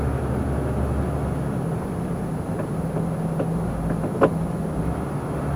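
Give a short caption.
Truck's diesel engine running while driving, heard from inside the cab as a steady low hum.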